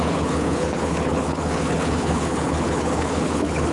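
Pickup truck engine idling steadily with a low hum, with a few faint clicks from the plow hitch being worked.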